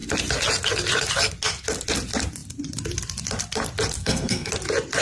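A spoon stirring and mashing a thick paste of egg yolk, instant coffee and soft cheese in a small bowl, with irregular quick clicks and scrapes against the bowl that pause briefly about halfway through.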